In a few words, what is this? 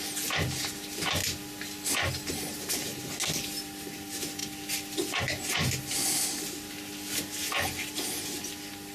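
tap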